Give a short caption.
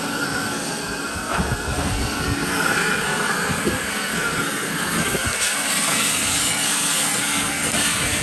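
1969 Electrolux Model 1205 canister vacuum running steadily, its motor and suction heard through the hose as a round dusting brush is worked over car floor carpet. Irregular scrubbing surges and a few sharp knocks of the brush and wand lie on top of the steady motor sound.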